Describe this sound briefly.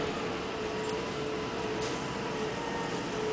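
Inside a 2002 Orion VII CNG city bus under way, its Detroit Diesel Series 50G natural-gas engine and drivetrain whining with road noise. The whine rises and falls in pitch as the bus speeds up and slows.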